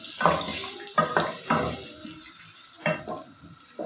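Wooden spoon stirring chopped onions in oil in an aluminium pot, scraping and knocking against the pot several times at an uneven pace, over a sizzle of the onions frying.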